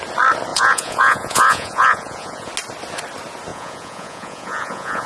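A duck quacking: a quick run of five quacks, then three fainter ones near the end, with a few sharp clicks among the first calls.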